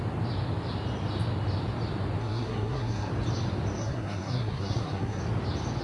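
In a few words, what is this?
bird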